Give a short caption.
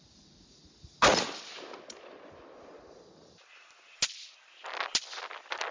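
Bear Creek Arsenal AR-15 in 6.5 Grendel fired from a bench rest.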